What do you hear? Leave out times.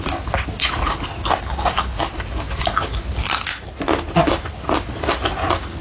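Close-miked chewing of a raw, crunchy green vegetable stalk: irregular wet crunches and crackles throughout.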